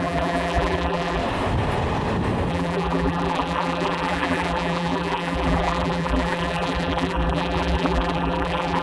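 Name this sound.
freight train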